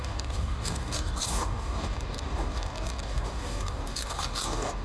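Scattered soft crunches and clicks over a low steady rumble, in two clusters: one about one and a half seconds in, another about four and a half seconds in.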